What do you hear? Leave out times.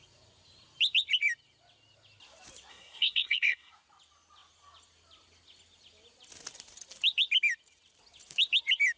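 Red-whiskered bulbul calling.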